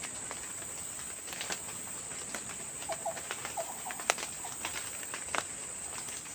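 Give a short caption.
Tropical rainforest ambience: a steady high insect drone.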